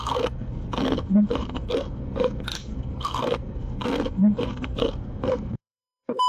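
Close-miked chewing and crunching of crisp fried food, a sharp crunch about every third of a second. About five and a half seconds in it drops to dead silence, then a loud steady TV test-pattern beep starts.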